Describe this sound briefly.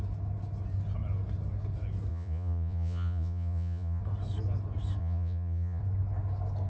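Steady low rumble of a moving passenger vehicle heard from inside the cabin.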